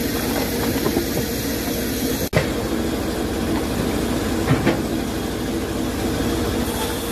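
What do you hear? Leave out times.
Engines of firewood machinery running steadily, the sound changing abruptly a few times, with a handful of short knocks of logs and wood.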